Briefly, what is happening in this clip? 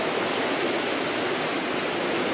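Steady wash of noise of an indoor swimming pool hall: water sloshing and splashing against the lane ropes and wall, echoing off the hall's hard surfaces.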